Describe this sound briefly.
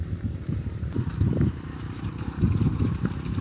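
Wind buffeting the microphone in gusts.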